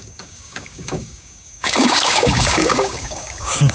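Water splashing and sloshing, starting suddenly about two seconds in and easing off: a redfish kicking away as it is released into shallow water.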